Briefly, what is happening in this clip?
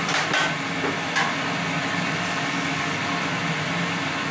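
Kitchen clatter.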